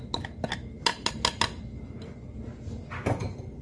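Whisk clinking and scraping against a glass bowl as a thick slurry is emptied into a pot: a quick run of light clinks through the first second and a half, then a softer scrape about three seconds in.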